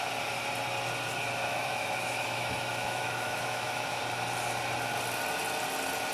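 Motor-driven dough roller machine running steadily, its rollers and chain drive making a constant mechanical hum as dough is fed through.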